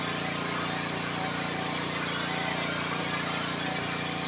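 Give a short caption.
Pressure washer running steadily, its motor droning under the hiss of the high-pressure spray on a building wall.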